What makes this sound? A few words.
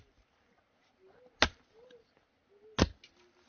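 pickaxe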